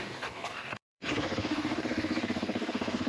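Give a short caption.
Yamaha TW200's single-cylinder four-stroke engine running close up, its pitch rising and falling with the throttle during slow off-road riding.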